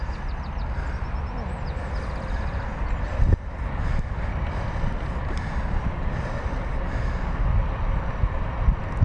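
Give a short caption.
Wind buffeting the microphone of a handlebar camera on a moving e-bike, a steady low rumble with gusty swells.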